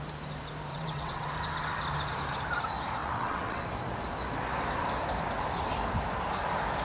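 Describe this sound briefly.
Forest ambience: a steady, faint outdoor background with faint bird calls and a few light clicks and knocks.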